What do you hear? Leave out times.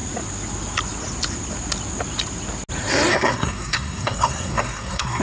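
Close-up eating sounds.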